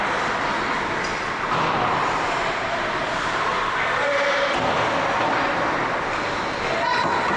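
Ice hockey play on an indoor rink: a steady wash of skates scraping the ice, broken by a few sharp knocks of sticks and puck.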